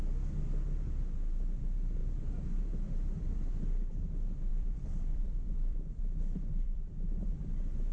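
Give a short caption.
Hummer H2's V8 running low as the truck crawls over a rough dirt trail, with steady low rumble and wind buffeting the hood-mounted camera's microphone.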